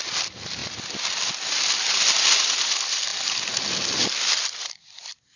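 Paper bags rustling and crinkling as chili peppers are shaken out of them onto a sofa. It is a dense, continuous rustle that is loudest midway and stops about four and a half seconds in, followed by a few crinkles from the emptied bags.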